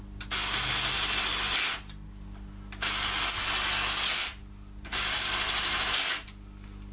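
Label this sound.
cordless drill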